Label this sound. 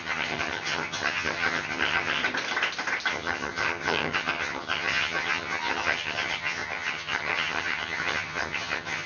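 applause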